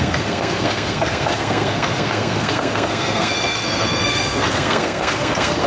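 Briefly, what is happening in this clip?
Freight train wagons rolling past, with steady rolling noise and clacking of wheels on the rails.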